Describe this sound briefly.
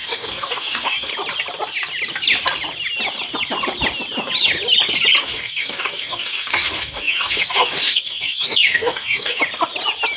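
A flock of Aseel and fancy chickens clucking, with many chicks peeping in quick short high calls, a few louder calls standing out. A steady high-pitched drone runs underneath.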